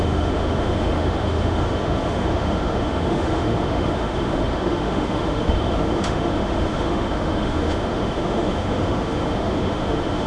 Soundscapes > Urban
250811 05h30 Albi Madeleine Gare - Train (NT5-o)
Subject : Date YMD : 2025 August 11 Early morning : Location : Albi 81000 Tarn Occitanie France. NT5 with a omni capsule (NT5-o). Weather : 24°c ish 60% humidity clear sky, little to no wind (said 10km/h, most locations I was was shielded) Processing : Trimmed and normalised in Audacity.
FR-AV2, NT5o, Occitanie, Tarn, 2025, August, Omni, Tascam, Early-morning, Albi, 81000, France, Mono, Rode, Albi-Madeleine, Single-mic-mono, City, NT5-o, train, Night